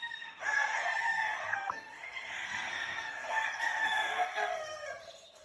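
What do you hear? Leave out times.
Several gamefowl roosters crowing one after another, the crows overlapping into a near-continuous chorus.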